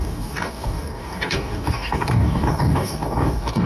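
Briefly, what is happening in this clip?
Newfoundland dog's paws scraping and knocking against a wrought-iron window grille while it tries to reach a ball trapped behind it.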